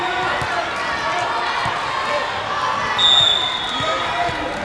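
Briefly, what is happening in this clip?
Volleyball gym crowd noise: scattered voices of players and spectators calling and chattering, with a ball bouncing on the hardwood court.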